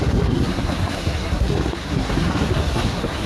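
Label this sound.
wind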